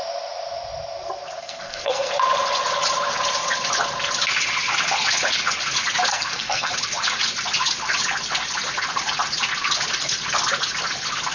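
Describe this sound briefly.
Water dripping in a cave.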